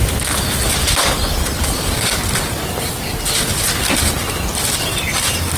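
Newspaper pages rustling and crackling as they are handled and pulled apart, in scattered short crackles, the sharpest about a second in.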